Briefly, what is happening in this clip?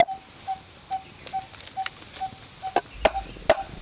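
Heavy cleaver chopping quail on a wooden chopping block: irregular sharp chops.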